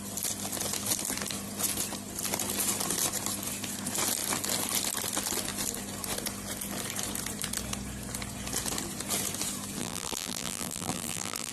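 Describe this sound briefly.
Thin plastic bag crinkling and rustling in irregular crackles as hands work its rubber band loose and handle it.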